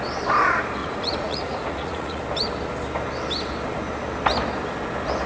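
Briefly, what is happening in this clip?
A crow cawing.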